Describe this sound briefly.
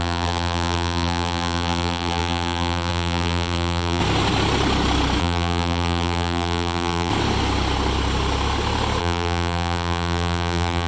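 Sonalika tractor's diesel engine running steadily as it pulls an implement through a muddy, flooded field.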